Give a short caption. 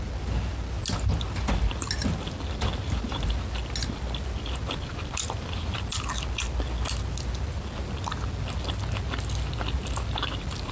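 A person chewing stewed chicken and rice close to the microphone, with irregular sharp mouth clicks and smacks.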